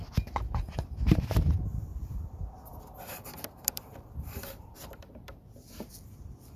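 Close handling noise: rubbing and bumps as the camera is handled, loudest a second and a half to one and a half seconds in, then a few light clicks and rustles as a hand moves on the MP5.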